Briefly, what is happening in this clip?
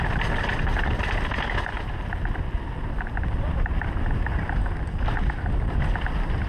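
Mountain bike riding fast down a dirt trail: a continuous rumble of tyres over dirt, with rattling from the bike and wind buffeting the microphone.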